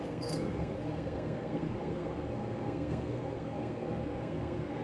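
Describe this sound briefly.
Steady low hum and hiss with a faint continuous high tone, broken only by a couple of faint clicks.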